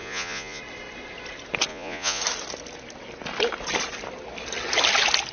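Shallow water splashing and sloshing among pebbles in short bursts as hands reach in, with a sharp click about one and a half seconds in.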